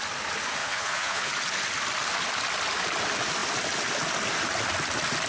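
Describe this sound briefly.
A waterfall's rushing water.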